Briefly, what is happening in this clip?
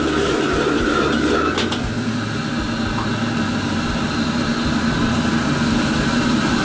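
Commercial gas wok burner running loud and steady, with a metal ladle clanking sharply against the steel wok several times.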